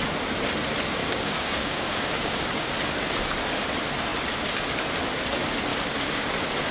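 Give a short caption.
Heavy rain falling steadily: a dense, even hiss with small drop ticks scattered through it.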